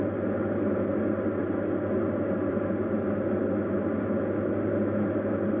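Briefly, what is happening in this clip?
Light aircraft's single piston engine and propeller running at a steady approach power, heard as a constant drone inside the cockpit during the descent to landing.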